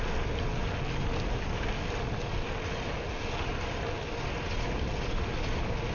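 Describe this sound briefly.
Steady road and tyre noise from a mamachari city bicycle being ridden, with a low rumble underneath and a faint steady hum.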